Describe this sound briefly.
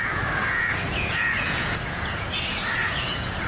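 Crows cawing over and over, many short calls overlapping through the whole stretch, over a steady low background rumble.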